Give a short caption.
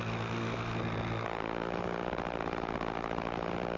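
Model airplane engine running steadily at idle, heard close up through the plane's onboard camera.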